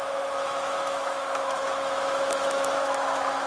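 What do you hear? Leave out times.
Jeep Wrangler YJ's engine running at low revs as it crawls past over rough ground, with a steady whine; it grows a little louder as the Jeep comes alongside.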